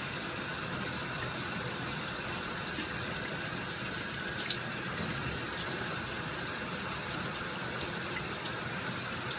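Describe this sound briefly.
Hot water running steadily from a tap, with a few faint small clicks over it.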